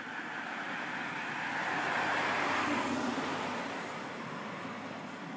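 A car driving past on a narrow street: the tyre and engine noise swells, is loudest about two and a half seconds in, then fades away.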